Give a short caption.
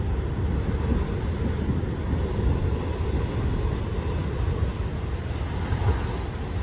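Strong wind buffeting the microphone over the surf of a rough sea stirred up ahead of a typhoon.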